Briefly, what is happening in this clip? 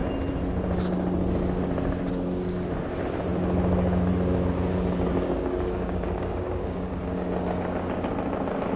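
Helicopter flying overhead.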